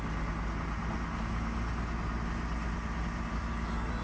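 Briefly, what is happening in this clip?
Vehicle driving along a gravel road, heard from inside the cab: a steady low engine drone with tyre and road rumble.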